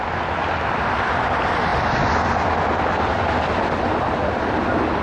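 Distant jet engine noise from a Boeing 777-300ER's GE90-115B turbofans on the runway: a steady rushing sound that swells slightly about two seconds in.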